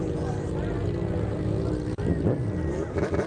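Sport motorcycle engines running among crowd voices. The sound drops out for an instant about one and a half seconds in, then the engine pitch rises and falls as the engines rev.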